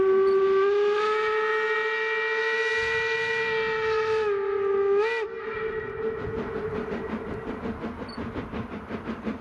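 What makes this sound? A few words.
steam locomotive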